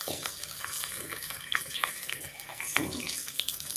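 Samosas deep-frying in hot oil: a steady sizzle with fine crackles, and a couple of light knocks as a metal slotted spoon turns them in the pan, about a third of a second in and again about three seconds in.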